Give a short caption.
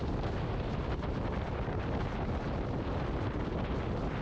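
Wind rushing steadily over a microphone held out of the window of the Benapole Express passenger train running at high speed, over the low rumble of the coaches on the track.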